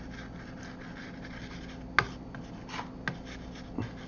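Palette knife scraping and dabbing acrylic paint on a canvas: faint rubbing and scratching with a few sharp taps, the loudest about two seconds in.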